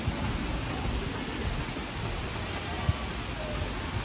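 Rushing water of a mountain stream's waterfalls and pools, a steady hiss, with scattered low thumps on the microphone.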